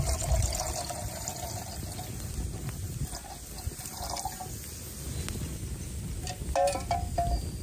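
Water being poured into a metal canteen, trickling with a pitched filling tone that stops about one and a half seconds in. A few short high squeaks come about seven seconds in.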